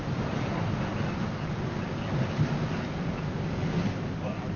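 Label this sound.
wind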